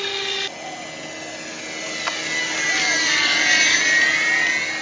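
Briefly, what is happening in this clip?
Small RC electric motor glider's 2212 2200kv brushless motor and propeller whining steadily in flight.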